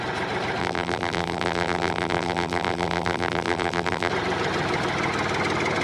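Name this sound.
tractor engine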